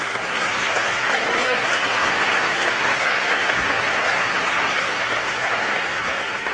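A large audience applauding steadily, with a single shout about a second in; the applause dies away near the end.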